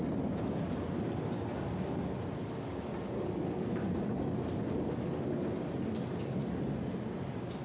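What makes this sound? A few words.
thunderstorm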